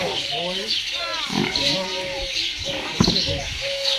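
Indistinct men's voices talking, mixed with an animal call, and a single sharp thump about three seconds in.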